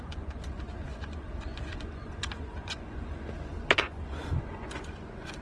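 Small clicks and rattles of a plug and its cable being worked loose at a car power inverter, with one sharper click about four seconds in, over a steady low hum.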